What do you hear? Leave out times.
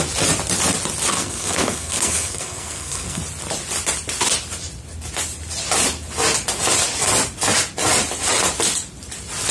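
Cardboard shipping box being cut and torn open and bubble wrap pulled off: irregular scraping, ripping and crinkling.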